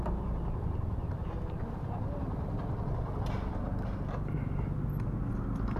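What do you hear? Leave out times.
Motor vehicle engine running steadily with a low rumble, with a few faint clicks and a light knock.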